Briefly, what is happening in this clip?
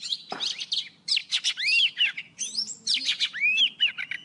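Oriental magpie-robins, a female and young birds, singing: a string of varied phrases of quick rising and falling whistles mixed with rattling clicks, with short pauses between phrases.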